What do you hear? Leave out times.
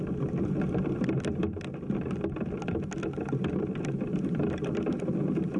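Hailstorm: heavy rain and hail pelting down in a dense steady rush.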